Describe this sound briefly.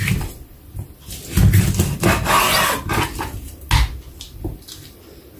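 Large kitchen knife cutting through raw chicken and its joints on a wooden cutting board: irregular spells of scraping and rubbing.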